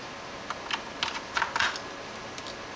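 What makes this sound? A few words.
screwdriver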